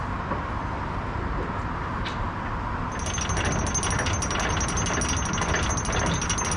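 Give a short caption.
Broad rumbling noise with many clicks and knocks.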